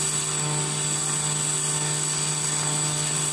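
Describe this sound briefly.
TIG welding arc on copper buzzing steadily in fast-pulse mode at about 100 amps.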